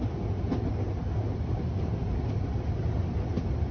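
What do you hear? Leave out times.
Harz narrow-gauge steam tank locomotive 99 7245-6 (DR class 99.23–24) heard from its footplate: a steady running rumble with the clickety-clack of wheels over the rails.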